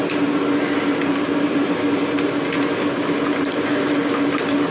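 A few faint, light metal clicks as an idler pulley and its bolt are handled and fitted onto an engine bracket by hand, over a steady low hum.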